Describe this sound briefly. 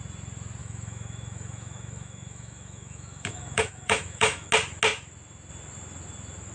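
Hammer blows on a wooden post: three runs of quick, sharp strikes, the last the longest. A steady high insect trill runs behind them.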